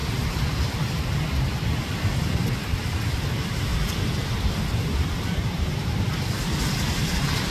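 Wind buffeting the microphone as a steady low rumble, over the hiss of surf breaking and washing up the beach, the surf growing louder near the end.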